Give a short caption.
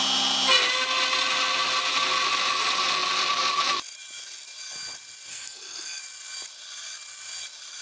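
Router spindle of a Shapeoko 3 hobby CNC running at its lowest speed setting.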